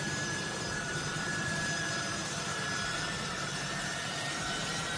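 U.S. Air Force C-17 cargo jet's turbofan engines running as the aircraft taxis: a steady rushing noise with a high turbine whine that drifts slightly lower.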